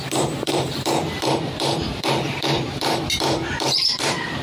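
Hammer tapping in a pipe clip to hold a water pipe steady, in quick, even blows about three a second.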